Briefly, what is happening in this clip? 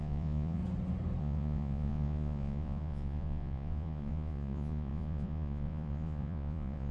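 A Scania K270UB single-decker bus's diesel engine and road noise, heard from inside the passenger cabin while under way.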